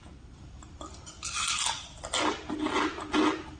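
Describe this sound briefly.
Crunchy snack chips being bitten and chewed close to the microphone, crisp crackling crunches coming in several bursts with short pauses between mouthfuls.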